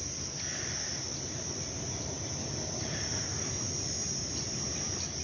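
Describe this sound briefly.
Steady high-pitched chirring of insects, with a low rumble underneath.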